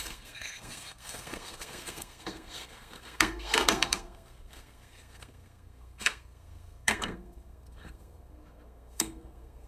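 A cloth rubbing over the steel of a lathe cross slide, then a cluster of clunks about three seconds in and a few single sharp metal knocks as steel tools and a height gauge are set down on the cross slide.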